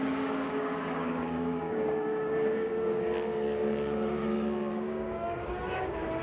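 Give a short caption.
A pack of Supersport 600 racing motorcycles running at high revs, several engines sounding at once at different pitches, their notes sliding slowly up and down through the corner.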